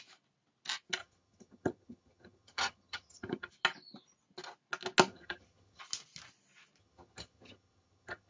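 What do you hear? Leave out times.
Plastic LEGO bricks being handled and pressed together by hand, making irregular sharp clicks and short bursts of clatter with brief pauses between.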